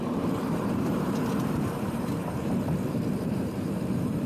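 Steady low rumble of riding a bicycle along an asphalt city street: tyre and wind noise, with road traffic in the background.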